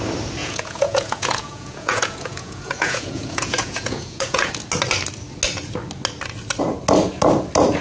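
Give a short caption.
Stone pestle pounding lemongrass stalks against a stone mortar, bruising them.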